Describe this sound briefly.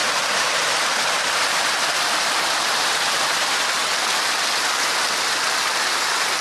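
Water rushing and splashing steadily over a small concrete weir.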